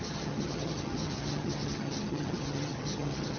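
Dry-erase marker writing on a whiteboard: a quick run of short, faint strokes as a word is lettered.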